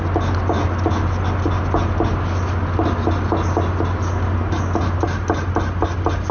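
Colored pencil scratching over watercolor-painted paper in quick, short cross-hatching strokes, a few a second, faint and irregular.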